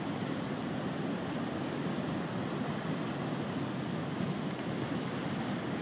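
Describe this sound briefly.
Steady rushing of muddy flash-flood water pouring across a drought-dried lakebed: the sound of a drained lake filling back up.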